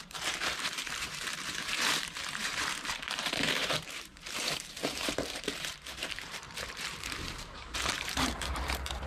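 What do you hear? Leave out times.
Packaging crumpling, crackling and tearing as a parcel is unwrapped, in quick irregular rustles.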